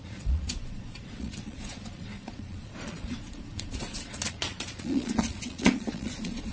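Faceted plastic crystal beads clicking lightly against one another as they are threaded and the beadwork is handled, with soft handling rustle. The small irregular clicks come in scattered clusters, most of them from about halfway through.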